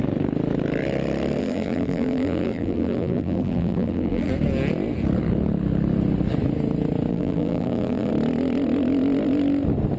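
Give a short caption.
2011 KTM 350 XC-F's single-cylinder four-stroke engine revving up and dropping back over and over as the dirt bike is ridden hard round a motocross track, heard from a helmet camera.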